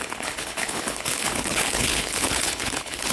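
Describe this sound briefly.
Clear plastic packaging crinkling and rustling as it is handled and pulled apart.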